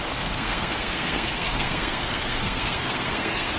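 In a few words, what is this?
rain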